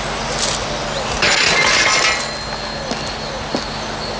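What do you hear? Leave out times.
A bicycle falling over onto the ground with a sudden loud clatter of metal.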